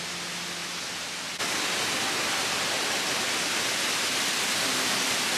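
Steady rushing of a large waterfall cascading down a broad rock face. The sound is softer at first, as heard from the approach tunnel, then jumps louder and brighter about one and a half seconds in.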